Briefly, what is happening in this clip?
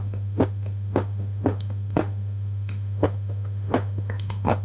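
Close-up crunching and chewing of cream-dipped chips.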